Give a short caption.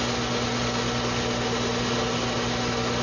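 Belt grinder running steadily with a constant motor hum.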